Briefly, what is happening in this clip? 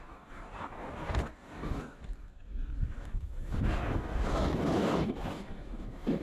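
Irregular rustling and a few light knocks from a phone and a nylon bag being handled in a kayak's cockpit.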